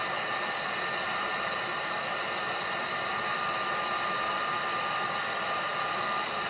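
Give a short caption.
Electric heat gun running steadily: a rush of blowing air with a high fan whine, held over freshly poured UV resin to bring the bubbles out.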